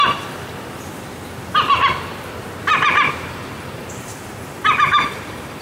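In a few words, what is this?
gull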